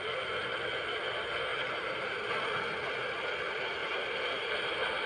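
Steady FM static hiss from the small speaker of a newly assembled FM clock radio kit, tuned off-station.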